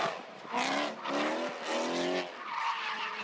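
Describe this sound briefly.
A drift car's engine is revved hard, its pitch rising and falling again and again as the car drifts. Its tyres squeal and screech under the slide.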